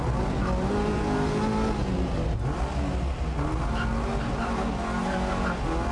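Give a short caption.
Rally car engine revving, its pitch rising and falling again and again.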